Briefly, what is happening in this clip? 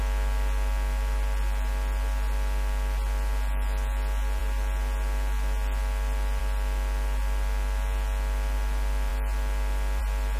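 Steady electrical hum with a buzzy stack of overtones, typical of mains hum on the audio line.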